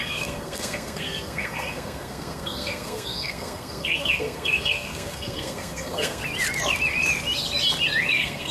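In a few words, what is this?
songbird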